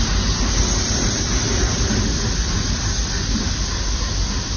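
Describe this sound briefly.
WDM2 diesel locomotive running as it shunts slowly along the platform track, with a steady broad rumble and hiss.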